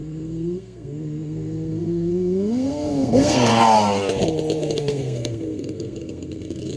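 Yamaha Banshee ATV's two-stroke twin engine revving hard as it accelerates, its pitch dropping at a gear change about half a second in, then climbing to its highest and loudest revs around the middle before easing off. A rattling clatter follows the peak.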